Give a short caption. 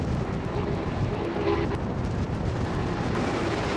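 Union Pacific 844, a 4-8-4 steam locomotive, running at speed with its train, heard as a steady rumble under heavy wind noise on the microphone.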